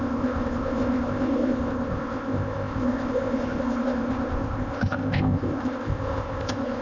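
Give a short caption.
Many honeybees buzzing around an open hive, a steady, dense hum.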